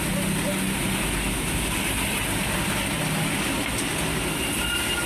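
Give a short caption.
Steady rumbling background noise with a low hum and a hiss, holding at about the same level throughout, with no speech.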